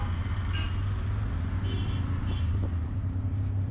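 A tuk-tuk's small engine running with a steady low drone as it rides through city traffic, heard from inside the open-sided cab. A few brief high beeps sound over it.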